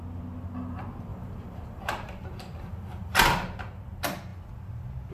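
A battery being slotted into the side compartment of a Trimble robotic total station: a click, then a loud sharp snap a little past the middle, then another click as it seats in place.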